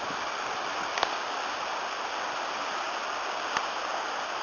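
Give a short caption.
River in spate after heavy rain rushing over rapids, a loud steady rush of white water.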